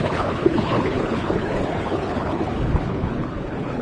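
Steady wash of sea waves on the beach, with some wind rumbling on the microphone.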